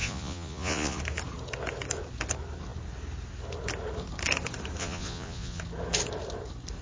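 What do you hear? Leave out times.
Irregular rustling and crinkling of cotton fabric as an Oliso iron is pressed and slid over a quilt top and batting to fuse-baste the layers, with scattered light knocks and clicks as the iron is set down and shifted.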